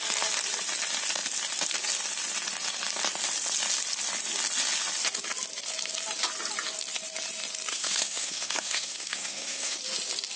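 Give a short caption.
Small fish deep-frying in hot oil in an iron kadai, sizzling and spattering steadily, with a metal spatula clinking and scraping against the pan as the fish are turned.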